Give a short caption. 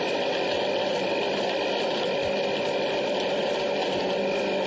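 Electric countertop blender running steadily, blending an iced energy-drink frappe, with a constant motor hum over the churn of the mixture.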